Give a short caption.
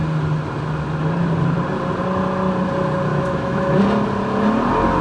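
Speedboat's Yamaha V250 outboard running hard, with rushing water from the wake.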